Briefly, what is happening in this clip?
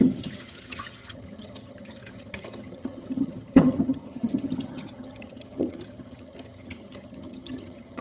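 Kitchen tap running into a stainless steel sink while apples are rinsed under it by hand, with a few knocks of apples against the sink.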